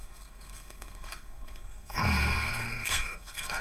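A pack of playing cards being handled and opened by hand: faint crinkles and clicks of paper and card, a short hum about two seconds in, then one sharp click a second later, the loudest sound in the stretch.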